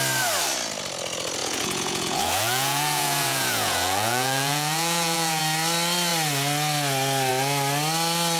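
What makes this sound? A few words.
chainsaw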